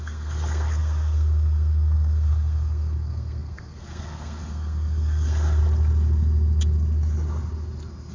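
A low, steady rumble that swells and fades about every four seconds, with faint chewing sounds from eating fries.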